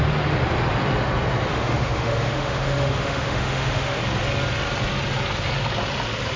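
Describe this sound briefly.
A New Holland tractor running steadily as it drives past towing a tipper trailer.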